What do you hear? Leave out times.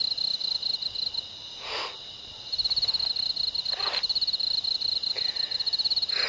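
Summer-night animal chorus: a pulsing high-pitched trill that calls in short bouts.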